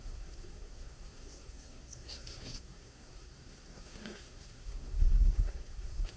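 An insect buzzing, with a low rumble about four and a half seconds in that is the loudest sound.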